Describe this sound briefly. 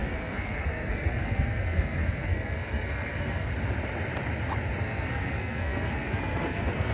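Strong snowstorm wind blowing without a break, buffeting the microphone with a fluctuating low rumble.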